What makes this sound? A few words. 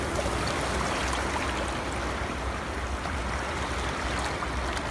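background noise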